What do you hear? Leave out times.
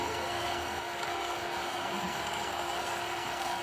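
Small DC motor and fan of a homemade plastic-bottle vacuum cleaner running steadily, a constant whine over the rush of air being drawn through the hose as it sucks up paper scraps.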